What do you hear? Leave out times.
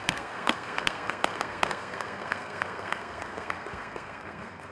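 Audience applauding, many hands clapping at once.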